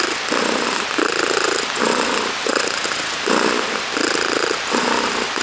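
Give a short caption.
Domestic cat purring softly and steadily while its neck and belly are being rubbed, a sign of contentment. The purr swells and fades in a regular rhythm with each breath.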